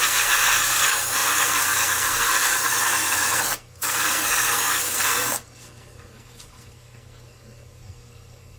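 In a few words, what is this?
airbrush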